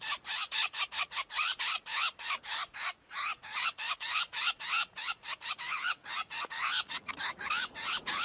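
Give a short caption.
Drongo calling.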